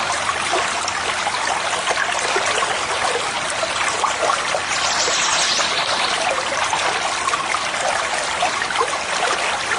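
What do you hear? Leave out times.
Muddy flash-flood torrent rushing over a road after heavy rain: a steady, even rush of fast-flowing water.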